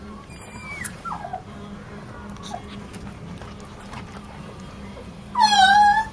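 Puppy whining: a few short, faint falling whimpers about half a second in, then one louder whine lasting under a second near the end.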